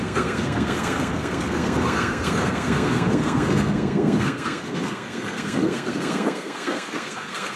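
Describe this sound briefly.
Freight train's cars (gondolas, flatcars, covered hoppers) rolling past at trackside: a steady rumble with wheels clacking over rail joints.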